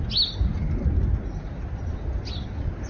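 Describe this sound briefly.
Birds at a garden suet feeder: short high chirps, half a dozen or so, scattered through, over a low rumble.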